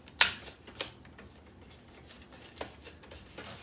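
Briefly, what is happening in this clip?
Plastic shrink wrap and aluminium drink cans in a 12-pack being handled as one can is worked free of the wrap. The sound is scattered sharp clicks and crackles.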